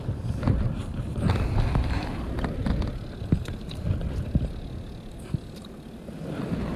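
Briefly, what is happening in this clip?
Low rumbling on the action camera's microphone with scattered knocks and rustles from movement and gear on a sit-on kayak.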